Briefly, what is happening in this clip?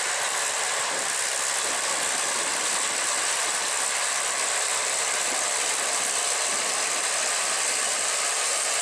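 Diesel engine of a Dutra D4K-B four-wheel-drive tractor running steadily under load while it pulls a plough.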